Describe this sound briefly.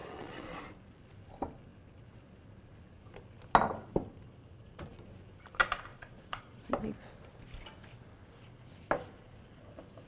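Chef's knife dicing red onion on a wooden cutting board.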